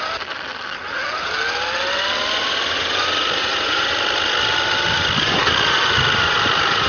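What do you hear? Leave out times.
Electric motor and drivetrain of an Absima AB1BL radio-controlled buggy whining, its pitch rising and falling as the buggy speeds up and slows, over the rumble of its tyres on the ground.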